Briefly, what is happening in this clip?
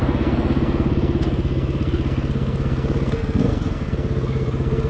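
KTM 450 EXC's single-cylinder four-stroke engine idling steadily with the bike standing still.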